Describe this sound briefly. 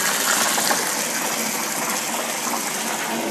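Water running steadily, a continuous rush of flow through an instant water heater's outlet.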